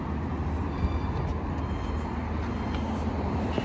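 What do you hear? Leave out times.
Road traffic noise.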